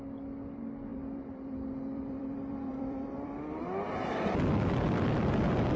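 Racing jet ski engine running flat out as it crosses a lake, a steady high whine that climbs in pitch about three and a half seconds in. Half a second later it cuts to the much louder onboard rush of engine, wind and water from a jet ski at over 100 mph.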